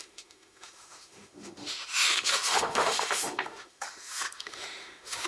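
Pages of a picture book being turned, paper rustling and sliding, for about two seconds from one and a half seconds in, with a softer rustle near the end.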